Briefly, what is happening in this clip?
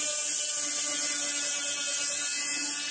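Oscillating multi-tool with a triangular grit-coated pad grinding rust off a steel bar: a steady buzz from the tool with a hissing scrape of the abrasive on the metal.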